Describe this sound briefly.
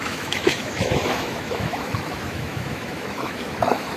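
River water running steadily, with sloshing and a few sharper splashes as a person wades in through the shallows.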